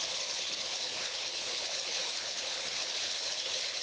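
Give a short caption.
Gauge 1 live-steam model train running past close by on its track, giving a steady hiss and running noise.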